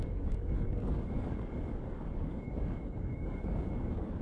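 Wind buffeting the microphone of a camera on a moving Suzuki Burgman scooter: a steady low rumble of wind and road noise, with a faint steady high tone above it.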